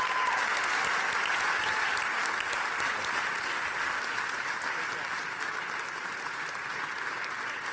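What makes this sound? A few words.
applause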